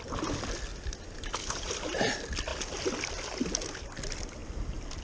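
Water splashing and sloshing beside a kayak, in irregular bursts, as a hooked coho salmon thrashes at the surface and the paddle blade works the water.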